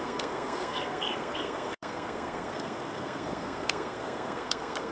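Steady outdoor background noise with three short high chirps about a second in; after a brief break, a few sharp clicks of dogs chewing food.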